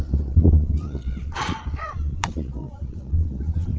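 Wind rumbling on the microphone on an open court, with a few short high calls that rise and fall in the middle and a single sharp knock about two and a half seconds in.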